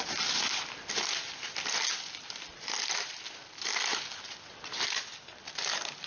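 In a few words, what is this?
rake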